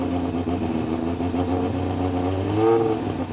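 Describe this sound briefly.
BMW 3.0 CSL Group 2 race car's 3.2-litre straight-six running at a fast idle while warming up through its twin side exhausts.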